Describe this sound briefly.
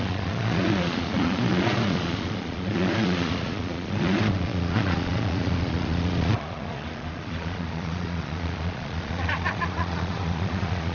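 Drag-race car engine being revved in short blips.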